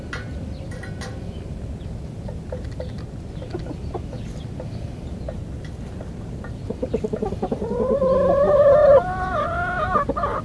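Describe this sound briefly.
Chickens clucking and calling.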